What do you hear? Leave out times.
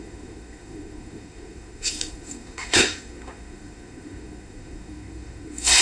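Stiff oracle cards being slid one at a time through the hands: several short, crisp swishes and snaps as cards are moved across the deck.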